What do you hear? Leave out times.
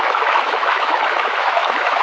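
Shallow rocky stream flowing and babbling over stones, a steady, even water sound throughout.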